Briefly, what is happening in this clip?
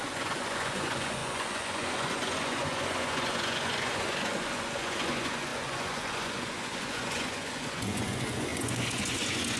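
HO-scale model train running on the layout: the steady rolling rattle of wheels on the rails and the motor hum of a Fleischmann class 78 steam tank locomotive hauling its coaches.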